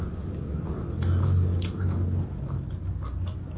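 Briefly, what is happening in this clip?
A person chewing and biting mouthfuls of nam tok moo (spicy grilled pork salad) with sticky rice, with many small crunchy clicks from the chewing.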